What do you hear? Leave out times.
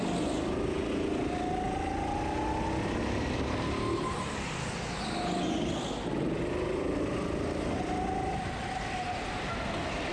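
Go-kart engine heard from on board, revving up along each straight and dropping off into the corners, again and again in a steady rhythm of laps.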